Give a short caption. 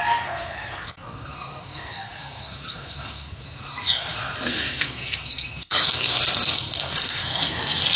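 Outdoor field ambience with bird calls and a steady high-pitched tone, cutting out abruptly a few times.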